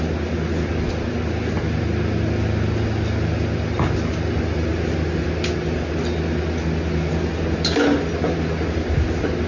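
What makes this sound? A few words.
horse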